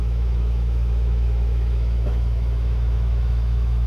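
A steady, unchanging low rumble with a hum in it, with one faint tap a little past two seconds in.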